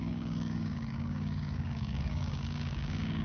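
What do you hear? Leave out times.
A mud-race vehicle's engine running hard at high revs.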